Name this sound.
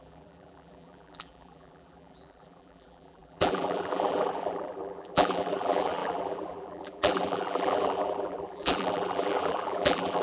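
revolver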